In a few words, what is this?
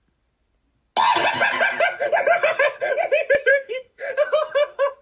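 laughter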